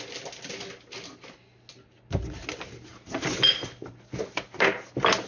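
Brown paper grocery bag rustling and crinkling as items are pulled out of it by hand, with a thump about two seconds in and a string of sharp crinkles and knocks over the last few seconds.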